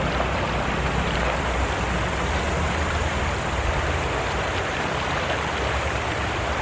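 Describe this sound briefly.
Steady rushing noise of water, even and unbroken throughout.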